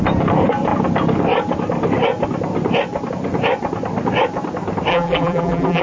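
Old single-cylinder stationary engine just started by hand and running slowly, each firing stroke a sharp puff about every three-quarters of a second over a steady low chuffing.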